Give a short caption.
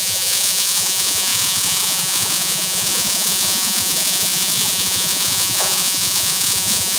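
Chopped chicken and sausage sizzling steadily on a Blackstone flat-top griddle, with a few sharp clicks of a spatula on the griddle plate as the meat is turned and chopped.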